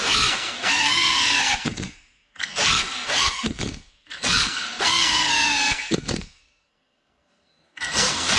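Ducted 3.5-inch FPV cinewhoop drone's motors whining, the pitch rising and falling in quick swoops with the throttle, with a few sharp knocks. The motors cut to near silence for about a second near the end, then spool back up.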